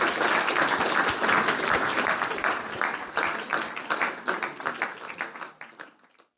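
Audience applauding, the clapping thinning out and dying away about five and a half seconds in.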